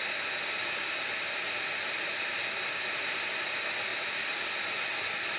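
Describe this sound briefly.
Jet turbine running steadily at idle: a high-pitched whine of several steady tones over a loud rushing hiss.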